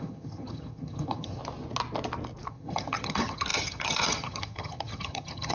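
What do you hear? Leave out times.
Great Pyrenees puppy chewing and crunching on bits of a large bone, in irregular bursts of crunches.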